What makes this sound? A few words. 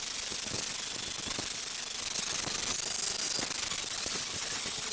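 angle grinder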